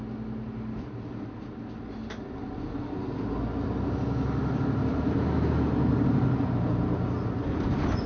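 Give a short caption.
Mercedes-Benz Citaro G C2 articulated bus's engine running while the bus stands at a stop.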